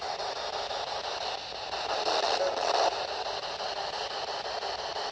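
Steady static hiss with no low end, running on without a break.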